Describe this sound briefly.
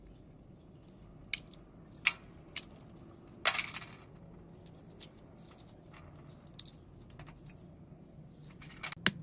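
Pestle knocking and grinding in a small mortar: scattered sharp taps.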